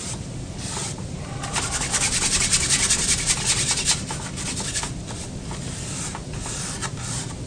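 Artist's brush stroking oil paint onto canvas in a rapid run of short, quick strokes, densest from about one and a half to four and a half seconds in.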